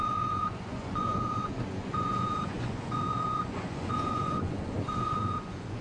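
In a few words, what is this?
warning beeper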